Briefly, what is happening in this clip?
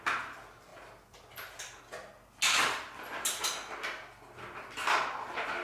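Cat play with a plastic circuit-track ball toy.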